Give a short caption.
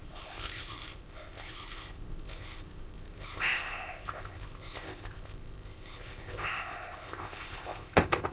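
An angler reeling a small fish in to a kayak on a spinning rod, with a steady low rumble of wind on the microphone.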